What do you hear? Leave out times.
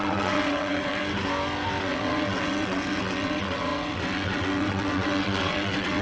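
SUV engine held at high revs as the vehicle spins in smoky circles, the tyres spinning and squealing on the pavement.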